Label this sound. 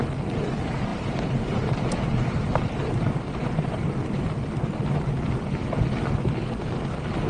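wind noise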